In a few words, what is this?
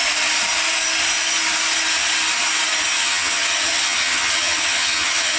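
router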